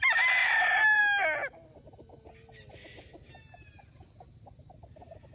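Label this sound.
rooster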